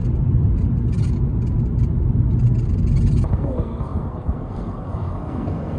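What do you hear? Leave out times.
A car on the move, heard from inside: a steady low rumble of road and wind noise.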